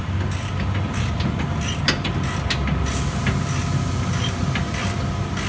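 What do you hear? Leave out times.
Steady engine drone of a motor vehicle.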